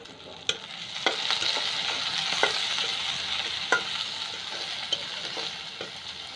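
Sliced onions and green chillies sizzling in hot oil in a blackened wok, stirred with a spatula that knocks against the pan a few times. The sizzle swells about a second in and slowly eases off.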